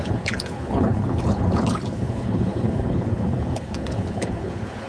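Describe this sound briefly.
Steady background noise.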